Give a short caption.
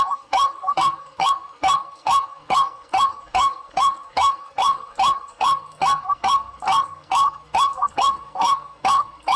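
White-breasted waterhen (ruak-ruak) calling.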